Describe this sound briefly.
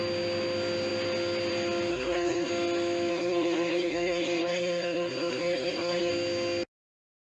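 12-inch combination planer-thicknesser with a helical cutter head running in thickness-planing mode, a steady machine hum with its dust extraction running.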